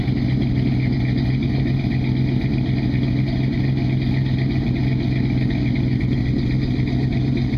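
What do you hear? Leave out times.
1965 Chevrolet C10's 327 small-block V8 with a Comp cam, idling steadily through Flowmaster mufflers with a deep, even exhaust note that holds the same pitch throughout.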